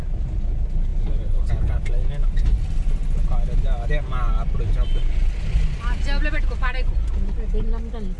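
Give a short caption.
Steady low rumble of a car driving slowly over a bridge deck and rough dirt road, heard from inside the cabin.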